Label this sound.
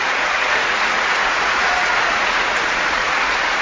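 audience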